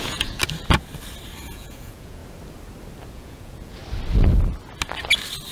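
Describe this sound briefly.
Bull elk at a trail camera, nosing and rubbing against it.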